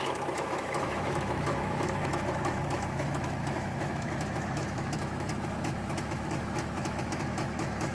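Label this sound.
motorcycle engine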